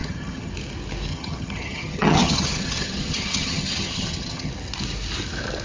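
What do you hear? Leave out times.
Egg frying in a pan with a steady, faint sizzle.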